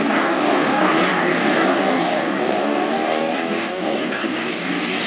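Several racing motorcycle engines revving together, their pitch rising and falling as the bikes race past over the dirt track.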